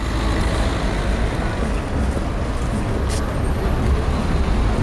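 Street traffic noise: a steady rumble and hiss of cars on the road, with a short sharp click about three seconds in.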